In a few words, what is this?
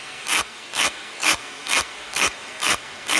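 paintbrush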